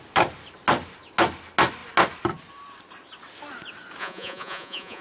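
Six sharp knocks on wood, about two a second, then they stop. Faint bird chirps follow in the second half.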